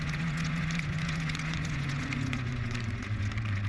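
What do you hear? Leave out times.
Kawasaki Ninja motorcycle engine running at road speed over a constant hiss of heavy rain and wind hitting the camera. The engine note drops in two steps as the bike slows.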